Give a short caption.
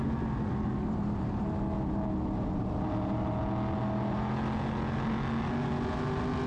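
SK Modified race car's V8 engine running hard, heard from inside the cockpit at racing speed over wind and road noise.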